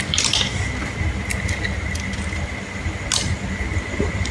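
A few light clicks of boiled green mussel shells knocking together as they are handled and pried open by hand: a short cluster at the start and a single sharper click a little past three seconds in, over quiet room tone with a faint steady high whine.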